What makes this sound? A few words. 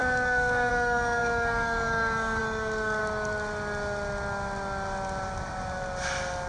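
siren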